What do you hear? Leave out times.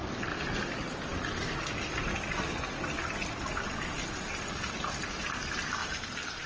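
Small waterfall trickling and splashing down a rock face, a steady rush of water with scattered sharp ticks of drips.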